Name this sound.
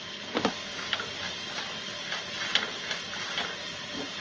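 sewer camera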